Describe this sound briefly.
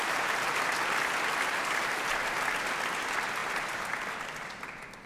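A concert hall audience applauding.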